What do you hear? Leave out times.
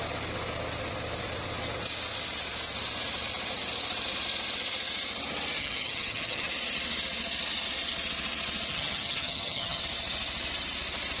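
Homemade circular saw bench ripping a log lengthwise: the blade's high, steady cutting noise over the constant hum of the drive motor.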